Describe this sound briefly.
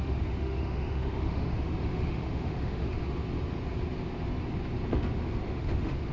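Volvo B10BLE bus's rear-mounted six-cylinder diesel engine running hard as the bus climbs a hill, heard from inside the passenger saloon.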